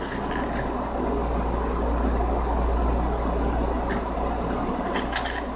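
Steady low hum, with a few faint short clicks.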